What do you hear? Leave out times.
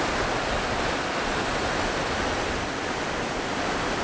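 Ocean surf breaking and washing onto a beach: a continuous rushing hiss that swells gently now and then.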